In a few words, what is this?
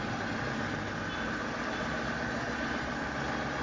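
drill press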